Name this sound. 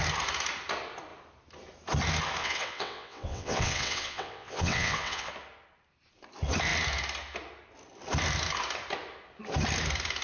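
motorcycle engine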